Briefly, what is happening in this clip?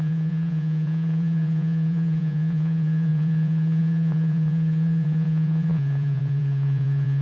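A steady, low, pure hum from a tone generator driving the vibrating fluid.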